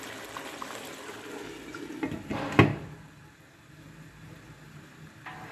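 Fish curry simmering and bubbling in an open pot. About two and a half seconds in, a glass lid is set on the pot with a sharp knock, after which the bubbling is muffled and quieter.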